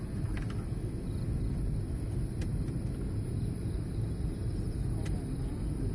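Inside a moving car's cabin: steady low rumble of the engine and tyres on the road, with a few faint clicks.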